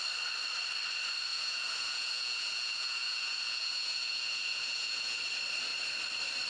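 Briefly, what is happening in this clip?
Twin Pratt & Whitney F100 turbofan engines of McDonnell Douglas F-15C Eagle fighters running at taxi power: a steady, piercing whine made of several high tones.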